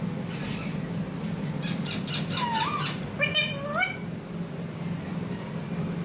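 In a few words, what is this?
parrot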